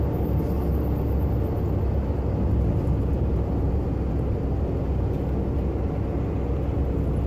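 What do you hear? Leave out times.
Heavy truck cruising at highway speed, heard inside the cab: a steady, loud low engine drone mixed with road noise.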